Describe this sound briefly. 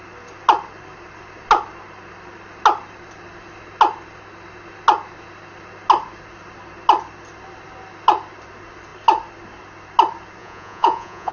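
Recorded 'gà' bird lure call played through a bird-trapping amplifier's loudspeaker.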